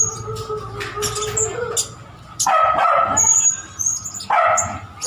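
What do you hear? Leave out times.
Blue-crowned hanging parrot (serindit) giving short, thin, high-pitched chirps.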